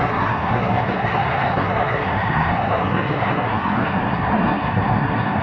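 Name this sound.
jet engine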